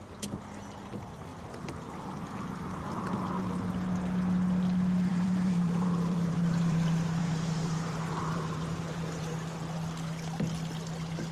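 A steady low engine drone swells in, peaks about halfway and fades a little, dropping slightly in pitch as it passes. A few sharp clicks sound near the start and near the end.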